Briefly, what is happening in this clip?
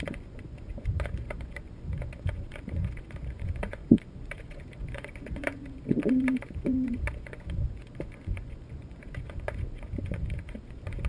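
Scattered knocks and clicks over low rumbling.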